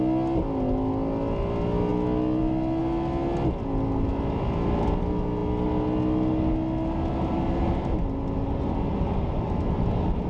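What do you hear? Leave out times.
Audi R8's 5.2-litre V10 heard from inside the cabin, accelerating hard from low speed in manual mode.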